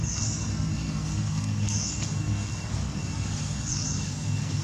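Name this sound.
ambience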